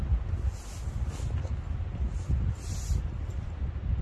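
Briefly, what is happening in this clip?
Wind rumbling on the microphone, with scattered rustles and knocks from someone moving about and handling nylon hammock fabric and an inflatable sleeping pad.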